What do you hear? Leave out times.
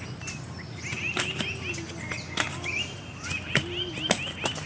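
Machete blade cutting into a bamboo pole: several sharp, irregularly spaced knocks. Birds chirp in quick repeated phrases throughout.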